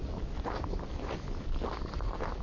Sound effects > Human sounds and actions
20250511 1922 walk on grass and gravel phone microphone
walk on grass and gravel